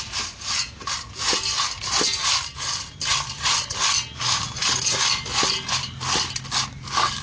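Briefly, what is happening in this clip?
Dried omena (small silver fish) being dry-roasted in a metal saucepan over a charcoal stove while a wooden stick stirs them.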